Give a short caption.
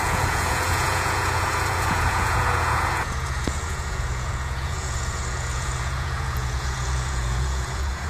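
Kubota farm tractor's diesel engine running steadily under load while pulling a plough through dry soil.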